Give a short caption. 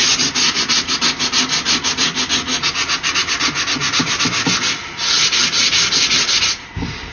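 Sandpaper wrapped around a small stick rubbed back and forth in quick, short strokes along a wooden flintlock pistol stock.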